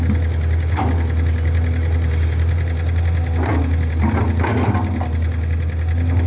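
Diesel engine of a Matador crawler excavator running steadily under load while it digs and dumps soil, with several brief louder bursts of noise over the engine.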